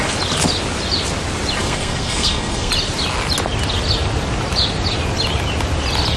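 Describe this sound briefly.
Small woodland birds chirping, short high calls scattered throughout.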